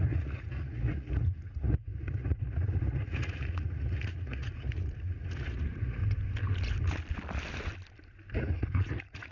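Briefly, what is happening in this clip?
Foaming surf rushing and splashing over a surfboard-mounted camera, with a steady deep rumble underneath as the board is carried through broken whitewater.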